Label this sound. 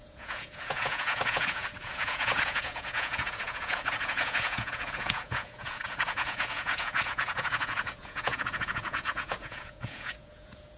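leather rubbing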